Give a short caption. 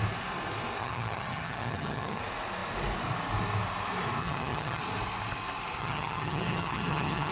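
New Holland 3630 TX tractor's three-cylinder diesel engine running while it drives a straw reaper. The low engine note swells and eases several times over a steady rushing noise from the machine.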